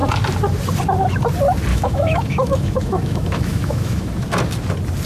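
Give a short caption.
Roosters clucking, short scattered calls throughout, over a steady low background hum.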